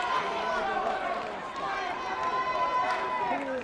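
Overlapping voices of a crowd shouting and calling out in a sports hall, several at once, with a long held call about two and a half seconds in.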